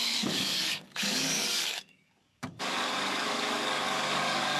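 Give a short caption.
Power drill drilling holes through a wooden flatbed deck. It runs in a series of separate bursts with short pauses between them.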